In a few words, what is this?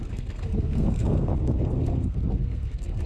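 wind noise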